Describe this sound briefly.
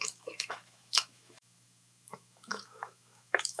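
Close-miked eating: bites into fried Chinese takeout and chewing, with many irregular crunches and wet mouth clicks over a faint steady low hum.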